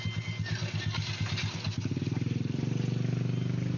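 A vehicle engine running with a fast, even pulse, growing louder and steadier a little over one and a half seconds in.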